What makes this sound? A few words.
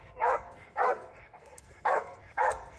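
dog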